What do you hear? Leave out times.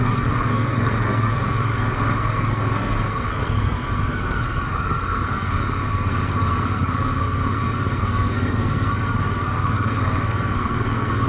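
Motorcycle engine running steadily at low town speed, heard from on the bike: a constant low rumble.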